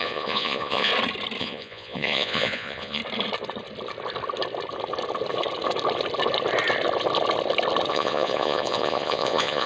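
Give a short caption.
Chicken curry boiling in a clay pot, a steady thick bubbling full of small pops.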